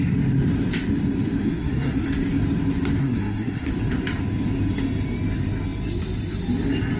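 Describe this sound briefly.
Low rumble of a motor vehicle's engine running close by.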